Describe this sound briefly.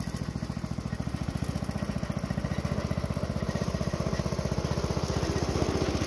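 1968 Wheel Horse garden tractor's engine running steadily while mowing grass.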